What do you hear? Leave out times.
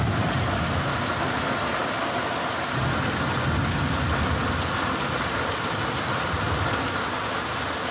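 Heavy rain falling steadily, with low rolls of thunder.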